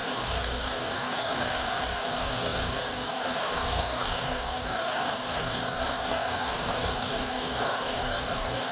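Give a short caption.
Electric stick blender with a whisk attachment running at a steady speed, whisking pancake batter in a plastic bowl. It makes a constant motor whine.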